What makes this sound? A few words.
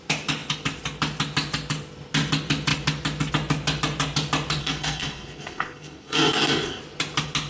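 spice jar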